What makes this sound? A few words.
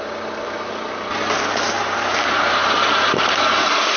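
car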